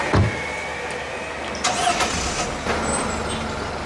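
A car door shuts with a single loud thump about a third of a second in, then a vehicle engine runs with a low, steady rumble as vehicles pull away.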